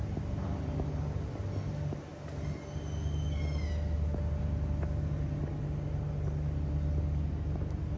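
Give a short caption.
Steady low engine rumble with a constant hum, the machinery noise of a busy harbour front.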